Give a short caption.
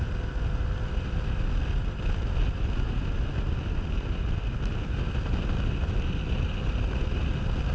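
Wind rushing over a camera microphone on a moving motorcycle, steady and heavy, with the Kawasaki Ninja 500R's parallel-twin engine running at a steady cruise underneath, its pitch drifting slowly.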